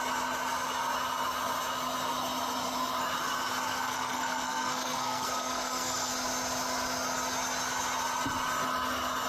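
Electric heat gun running steadily, its fan blowing hot air with a constant hum, used to heat a car tail light housing to loosen it so it can be opened.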